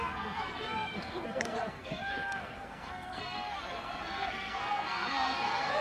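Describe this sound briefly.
Many overlapping voices of spectators and players calling out on an outdoor field, a steady mix of sideline chatter and shouts.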